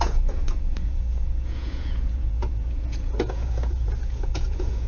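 Hands handling and folding sheer dress fabric on a sewing machine bed: scattered light clicks and taps with a soft rustle of fabric, over a steady low hum.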